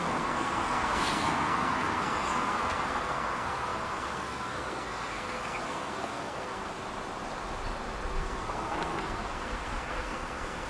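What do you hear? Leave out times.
Street traffic and a tram running close past the platform.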